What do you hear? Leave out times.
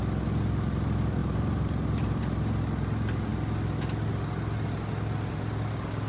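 Chain flail delimber-debarker running, first with a steady engine hum.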